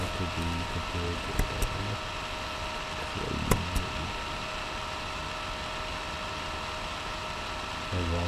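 A man's voice in short low phrases with long pauses, over a steady hum and hiss; a single sharp click about three and a half seconds in.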